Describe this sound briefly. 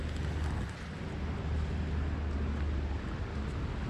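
Wet-street traffic noise: a nearby car engine running low and steady, with wind buffeting the microphone.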